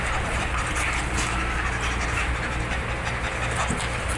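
Belgian shepherd puppy panting softly and steadily.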